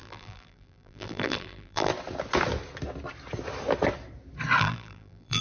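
Paper cards and a plastic envelope being handled on a tabletop: scattered light clicks and rustles. Near the end, one ring of a desk call bell.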